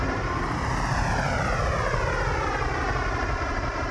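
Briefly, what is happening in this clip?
Twin-engine jet airliner on landing approach, passing low overhead.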